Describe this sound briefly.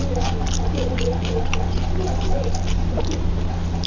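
Close-miked chewing of a mouthful of rice and curry, with many short wet mouth clicks, together with fingers mixing rice on a steel plate. A steady low hum runs underneath.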